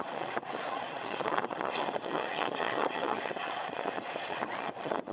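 Race cars' engines running at speed around a circuit, the engine note rising and falling.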